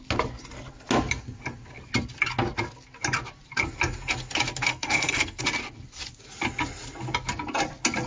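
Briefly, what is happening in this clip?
Light metallic clicks, knocks and scrapes of a spanner and hand working at a boiler gas valve's fittings while the valve is undone and lifted out.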